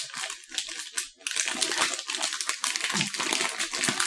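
Snack packet crinkling and rustling as it is handled and worked open by hand, in dense, irregular crackles with a short pause about a second in.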